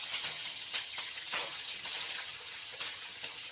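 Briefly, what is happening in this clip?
Food sizzling in hot oil in a pan and being stirred, with scraping clicks through a steady hiss.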